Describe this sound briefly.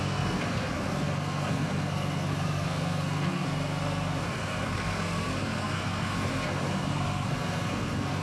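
The Case 4T-390 four-cylinder turbo diesel of a 1997 Case 580 Super L backhoe runs steadily while the backhoe boom and bucket are worked. Its note shifts slightly at several points.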